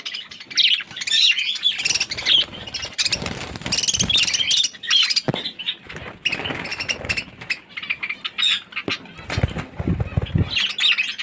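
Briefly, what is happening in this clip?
A flock of caged budgerigars chattering and squawking in a dense, continuous stream of high chirps, with several short bursts of wing flapping as birds flutter about the cage.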